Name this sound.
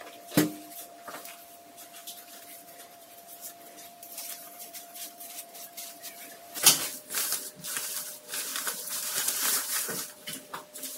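surgical drape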